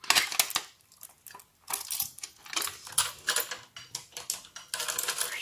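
Irregular small metallic clicks and rattles from a die-cast Siku Brantner three-axle tipper trailer model being handled, as the chain and pin that lock the tipping body are released on its far side. A few clicks come at the start, then a short pause, then a run of uneven clicking.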